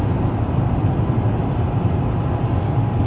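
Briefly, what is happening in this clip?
Steady road and tyre noise with a low engine hum inside a car cruising at highway speed.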